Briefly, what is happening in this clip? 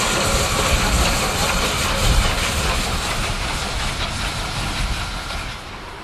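Steam locomotive 423.0145 running past with its train.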